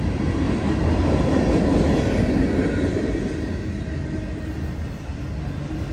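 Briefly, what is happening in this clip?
A freight train's cars, gondolas giving way to autoracks, rolling past: a steady rumble and clatter of steel wheels on the rail.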